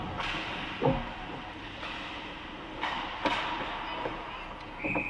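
Ice hockey play heard from behind the net: skate blades scraping the ice in short hissing bursts and sticks and puck knocking, over the echoing hum of the rink. A short high steady tone sounds near the end.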